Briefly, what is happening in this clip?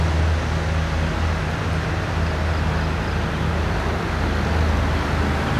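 Motor vehicle engine running steadily close by, a low hum, with road traffic noise.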